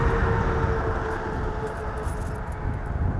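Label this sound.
traffic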